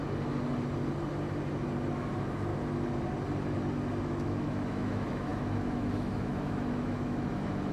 Altenessen - Süd, Essen, Deutschland - essen, zeche carl, backstage, refrigerators
In der Zeche Carl in der Künstlergarderobe. Der Klang der Kühlschränke.
At the backstage area of the cultural venue Zeche Carl. The sound of the refrigerators.
Projekt - Stadtklang//: Hörorte - topographic field recordings and social ambiences
Essen, Germany, 10 May 2014